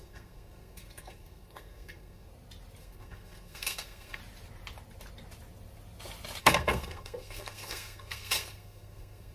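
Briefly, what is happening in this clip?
Kitchen handling sounds at a stainless steel sink: a few scattered knocks and clatters of items being picked up and set down.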